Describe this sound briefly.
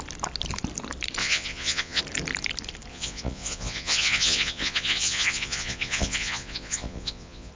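Close-miked chewing of jajangmyeon (black bean noodles in thick sauce).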